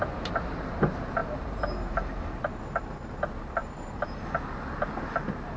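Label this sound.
indicator relay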